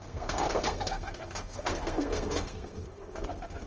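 Domestic pigeons cooing softly, with a few sharp clicks scattered through the first half.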